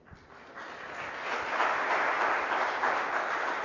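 Audience applauding. It swells from quiet about a second in and holds steady.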